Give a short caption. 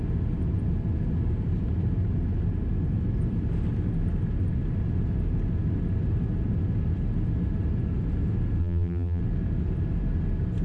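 Cabin noise of a Boeing 787-8 moving on the ground: a steady low rumble from the engines and airframe.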